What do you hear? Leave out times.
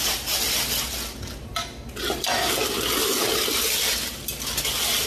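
Plastic wrap and packing material rustling as a glass canister and its metal lid are unwrapped.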